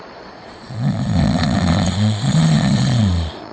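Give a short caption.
A man snoring.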